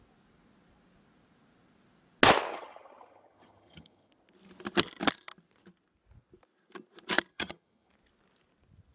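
A single shot from a Bars 4-1 bolt-action rifle in .223 Remington about two seconds in, its report trailing off over about a second. Then two short clusters of sharp metallic clicks a couple of seconds apart: the bolt being worked to chamber the next round.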